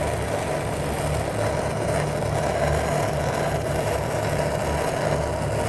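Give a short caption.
Stick-welding (SMAW) arc from a 3/32-inch E6010 rod running the root pass on 2-inch schedule 80 carbon steel pipe: a steady, unbroken crackle and sputter.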